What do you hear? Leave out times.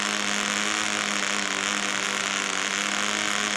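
PAW 55 two-stroke model diesel engine running steadily at high speed while being run in, a loud, even high-pitched buzz with no change in pitch.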